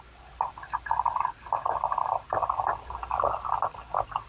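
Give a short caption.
Hot water pouring into a glass teapot onto loose tea leaves.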